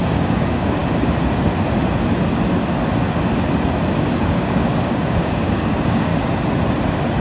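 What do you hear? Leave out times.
Waterfall pouring over a sandstone ledge into a shallow pool: a steady, even rush of falling water.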